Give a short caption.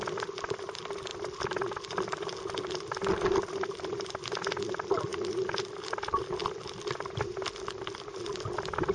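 Underwater sound over a coral reef, recorded with the camera below the surface: a dense, constant crackle of small clicks over a steady low hum.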